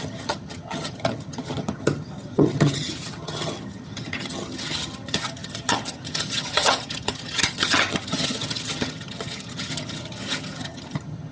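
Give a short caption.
Packaging handled by hand: paper inserts, plastic wrap and a cardboard box rustling and crinkling in irregular bursts.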